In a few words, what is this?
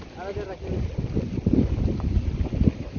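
sheep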